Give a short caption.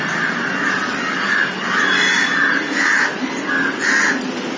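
Birds calling over and over in short, repeated calls.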